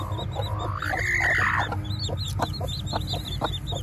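Downy chicks peeping steadily in quick, high chirps around a brooding hen, with one longer rising-then-falling call about a second in and a few soft clicks later.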